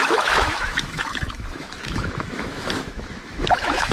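A large fish thrashing in a landing net in shallow river water: a loud splash in the first second, then smaller splashes and sloshing as it is handled.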